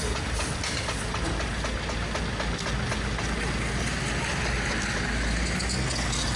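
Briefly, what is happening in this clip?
Outdoor field sound.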